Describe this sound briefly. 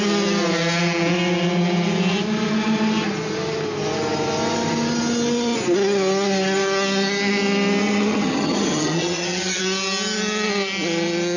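Several flat-track racing motorcycles running hard in a pack, their engine notes rising and falling and overlapping as they race.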